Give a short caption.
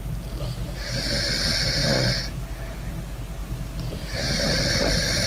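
Snoring during sleep.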